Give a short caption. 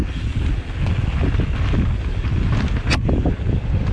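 Wind buffeting a helmet-mounted camera's microphone during a fast mountain-bike descent, over the rumble of tyres rolling on a dusty dirt-and-rock trail and the bike rattling over bumps. A few sharp clicks and knocks come through.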